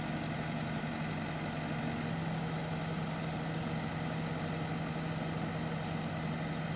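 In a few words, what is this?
backhoe engine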